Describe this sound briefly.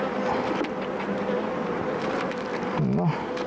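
Honeybees buzzing in a steady hum over an open hive.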